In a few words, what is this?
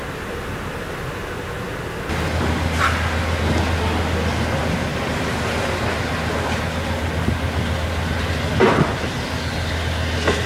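train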